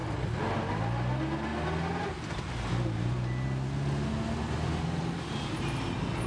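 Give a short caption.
Road traffic heard from inside a moving taxi.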